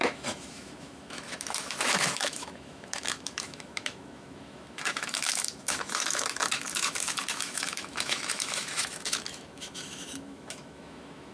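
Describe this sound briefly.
A quick run of about eight sharp knocks.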